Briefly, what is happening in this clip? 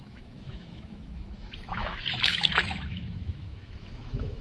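A person wading through shallow, icy water.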